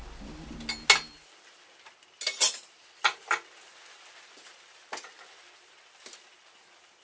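Sharp metal clinks and knocks from an open solid-fuel stove being worked by hand, about half a dozen separate strikes spread over several seconds. A low hum stops about a second in.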